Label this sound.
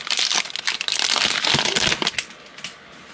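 foil wrapper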